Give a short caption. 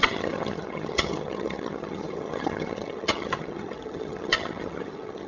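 Braised pork and radish simmering in a stainless steel pressure cooker, a steady bubbling hiss, with sharp knocks of a wooden spatula and radish chunks against the metal pot as it is stirred.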